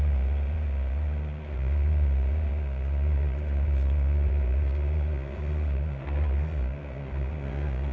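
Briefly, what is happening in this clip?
Excavator diesel engine running steadily with a low drone, its loudness swelling and dipping as the machine works, with a few short knocks and clicks from the digging.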